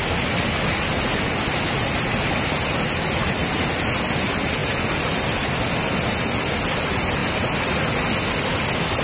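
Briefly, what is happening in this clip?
Small rocky mountain stream cascading over boulders: a steady, even rush of falling water with a strong hiss.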